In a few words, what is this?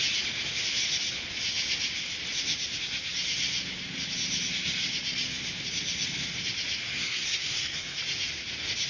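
insects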